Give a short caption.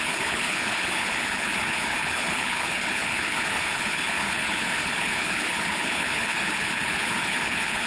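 Steady rush of a cave stream pouring over small waterfalls into pools in a limestone streamway.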